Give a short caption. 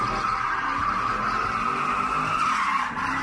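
A car's tyres squealing continuously as it drifts in circles, with its engine running hard underneath.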